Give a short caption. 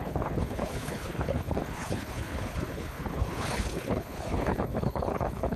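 Motorbike and scooter traffic running along a city street, heard from a moving vehicle with wind buffeting the microphone.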